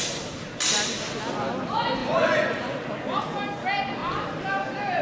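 People talking in a large sports hall, with two sharp clacks less than a second and about half a second in.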